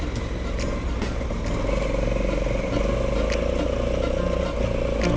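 Honda CRF1100L Africa Twin's parallel-twin engine running steadily while the bike rides a loose gravel track, getting a little louder about two seconds in, with scattered clicks of stones and knocks from the chassis.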